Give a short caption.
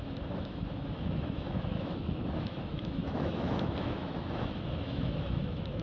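Wind buffeting the camera's microphone and water rushing along the hulls of a Hobie 20 catamaran sailing at about 15 knots, a steady rushing noise with a few small sharp ticks.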